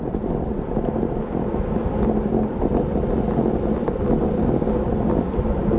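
Steady rumble of wind buffeting a bike-mounted camera's microphone, with the tyre and road noise of a racing bicycle at speed and a few light clicks.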